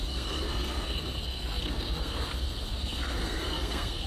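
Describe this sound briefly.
Crickets and other insects chirping in a steady high chorus.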